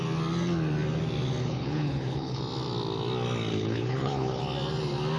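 Small motorcycle engines revving as several bikes ride through loose sand past the camera. The engine notes overlap and rise and fall with the throttle, getting louder as the nearest bike comes close near the end.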